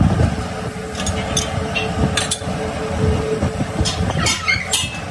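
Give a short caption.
Metal lathe running with a steady hum while a truck flywheel is clamped in its chuck and set turning.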